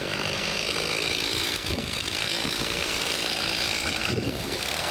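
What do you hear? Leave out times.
Two-stroke chainsaw bucking a log, running at high revs with its pitch dipping and recovering over and over as the freshly filed chain bites into the wood. Several cutting spells alternate with quieter stretches.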